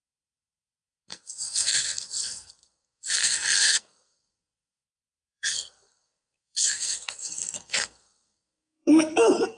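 A woman coughing several times, with a loud run of about four coughs near the end.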